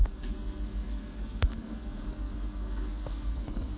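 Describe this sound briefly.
Sharp clicks of typing on an iPhone's on-screen keyboard.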